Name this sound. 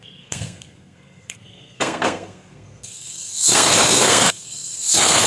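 pressure cooker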